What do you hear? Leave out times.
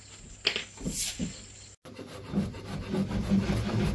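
A few knocks.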